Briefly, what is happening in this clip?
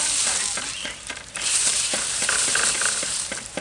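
Thin plastic gloves crinkling and shredded green papaya rustling and squelching as it is mixed and squeezed by hand in a steel bowl.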